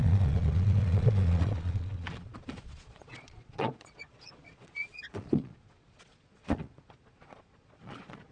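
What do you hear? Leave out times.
A vehicle engine running steadily with a low hum.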